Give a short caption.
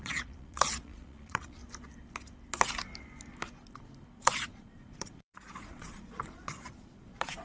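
Metal spoon stirring sago pearls and milk in a steel plate: soft wet scraping with irregular clinks of the spoon against the metal.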